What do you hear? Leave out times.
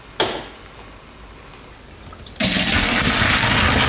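Kitchen tap running hard into a stainless steel sink, pouring over cooked thin noodles in a steel colander as they are rinsed.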